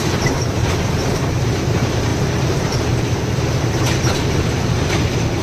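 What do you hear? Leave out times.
Goods truck on the move, heard from inside the cab: a steady low engine and road rumble with many small irregular rattles.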